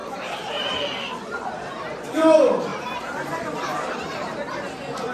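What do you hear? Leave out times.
Crowd chatter: many people talking at once in a large hall.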